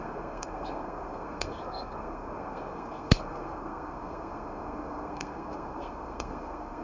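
Milwaukee 7-in-1 combination pliers working 10-gauge solid copper wire: quiet handling with a few faint clicks, then one sharp snap about three and a half seconds in as the jaws cut or strip the wire.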